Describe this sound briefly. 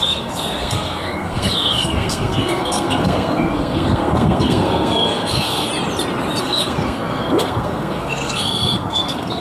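Small birds chirping in many quick, high notes, over a steady low rush of outdoor background noise.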